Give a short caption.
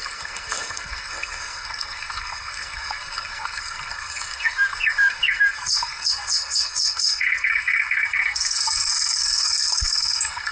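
A small songbird singing: several runs of rapid, evenly repeated high chirps.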